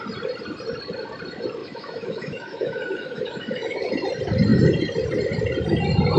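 Steady rough noise of a warm car engine idling under the open hood, louder about four and a half seconds in, with air gurgling through the block tester's test fluid as it is drawn from the radiator.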